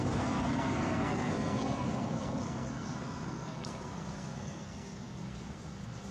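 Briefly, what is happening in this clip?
A motor vehicle engine running with a steady low hum over a rush of noise, slowly growing fainter.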